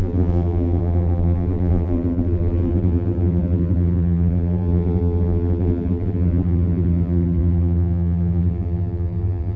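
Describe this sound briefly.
KTM motorcycle engine heard from the rider's helmet microphone, pulling through the gears on a winding road: its pitch climbs in long sweeps and drops back at each shift or roll-off, with steadier running between.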